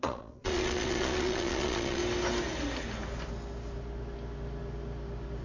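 A click, then a small metal lathe switches on less than half a second in and runs steadily, its motor and gear train giving a steady whine whose pitch shifts slightly about two and a half seconds in.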